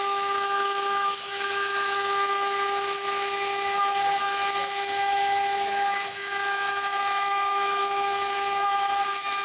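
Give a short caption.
CNC router spindle running at high speed with its bit cutting through a wooden board: a steady high-pitched whine over a cutting hiss.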